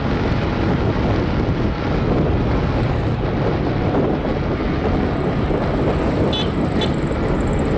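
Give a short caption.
Wind buffeting the microphone and a motorcycle running at road speed, a steady rushing noise.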